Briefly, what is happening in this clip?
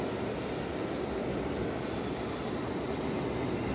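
R32 subway train running into the station, its steel wheels rumbling and clattering on the rails.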